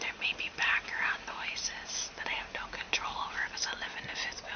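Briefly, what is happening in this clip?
A woman whispering softly, the words too breathy to make out, with a few small clicks in between.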